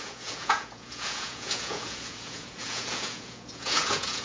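Plastic packing wrap crinkling and rustling as it is handled and pulled out of a cardboard box, with a few sharper crackles.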